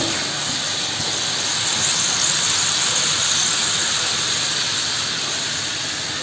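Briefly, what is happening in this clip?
Soaked chana dal deep-frying in hot oil: a steady sizzle with a few light clicks, the oil bubbling hard because the wet dal still holds water.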